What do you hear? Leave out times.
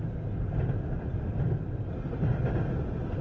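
Double-stack intermodal freight train of container well cars rolling past: a steady rumble of steel wheels on the rails, with repeated wheel clicks and clatter.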